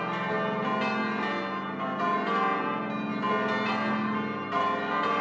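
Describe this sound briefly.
The eight church bells of a bell gate, the heaviest weighing about 2800 kg, ringing together in a continuous peal. Their strikes overlap into a dense, unbroken wash of deep and high bell tones.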